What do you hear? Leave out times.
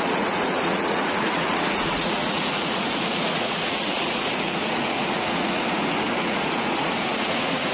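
Shallow stream rushing and splashing over rocks and small cascades: a steady, loud water noise.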